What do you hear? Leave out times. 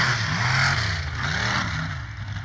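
Mega truck engines revving hard as the trucks launch and race.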